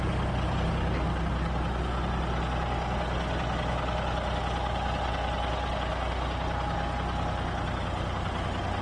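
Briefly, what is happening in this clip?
1992 Ford LTL9000 dump truck's diesel engine idling steadily, with a faint high whine that comes and goes over it.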